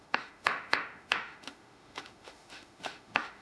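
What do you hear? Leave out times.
Kitchen knife chopping garlic cloves on a wooden cutting board.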